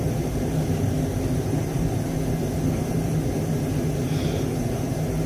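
Steady low mechanical drone of machinery running, an even hum that does not change.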